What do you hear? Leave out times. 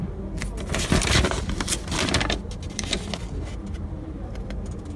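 A paper instruction leaflet rustling and crackling as it is unfolded and turned in the hands.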